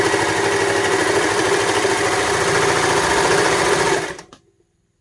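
Baby Lock Victory overlocker running steadily at sewing speed, stitching fabric with a fast, even rhythm; it stops about three and a half seconds in.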